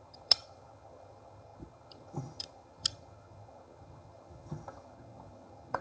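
A handful of sharp, faint clicks and light taps from small metal hand tools: a driver bit snapping into a pocket torque driver and the driver being set onto the screws of an offset optic mount. The loudest clicks come about half a second in and a little past two and a half seconds in.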